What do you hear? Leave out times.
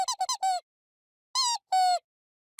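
Dog squeaky toy squeezed over and over: fast runs of short squeaks alternating with single longer squeaks, each bending up and down in pitch, with silent gaps between.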